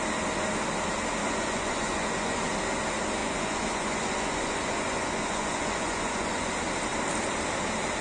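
PKP Intercity ED161 Pesa Dart electric multiple unit rolling slowly along the platform: a steady noise of the train's running gear and onboard equipment, with faint steady whine tones over it.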